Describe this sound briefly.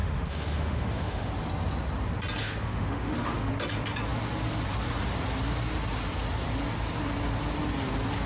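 Metal spatula and knife clinking and knocking against the steel plates of a commercial contact grill during toast-making, about ten sharp scattered clinks over a steady kitchen and street background.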